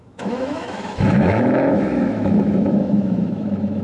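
A car engine starting: a quieter lead-in about half a second in, then the engine catches and revs up a little over a second in and holds at a steady speed.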